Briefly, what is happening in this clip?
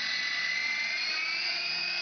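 Ryobi biscuit jointer's motor and blade running with a steady high whine.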